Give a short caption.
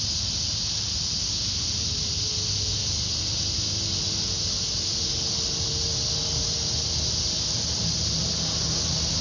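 Cicadas singing loudly in a steady, unbroken chorus, with a low rumble underneath.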